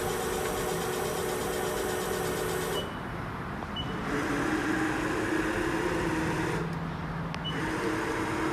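Southwestern Trak DPM CNC mill's axis drive whining steadily as the table traverses under power, the pitch stepping to a new steady tone several times as moves start and stop, with a brief lull about three seconds in. A single sharp click about seven and a half seconds in.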